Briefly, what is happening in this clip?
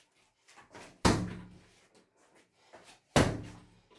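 Strikes landing on a hanging heavy punching bag.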